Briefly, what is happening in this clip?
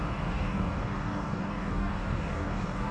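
Stick-boom crane's engine running steadily.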